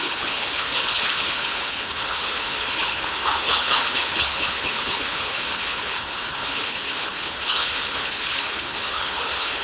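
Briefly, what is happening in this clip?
Coal hopper cars of a long freight train rolling past: a steady roar of steel wheels on rail.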